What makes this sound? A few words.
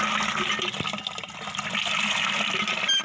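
pouring water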